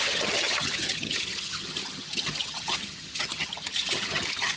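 Pool water splashing and lapping as a man and a dog paddle in it, with many small, quick splashes.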